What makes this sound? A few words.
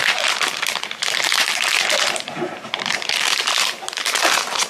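food packaging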